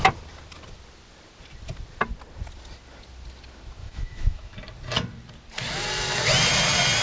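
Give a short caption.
Power drill running on the tracker's frame bolts.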